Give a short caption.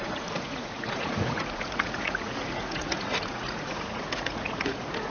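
Battered twigim deep-frying in a pan of hot oil: a steady sizzle dotted with many small crackles and pops.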